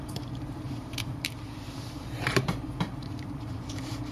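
Light clicks and taps of fingers handling a smartphone on a work mat, the loudest cluster about two and a half seconds in, over a steady low hum.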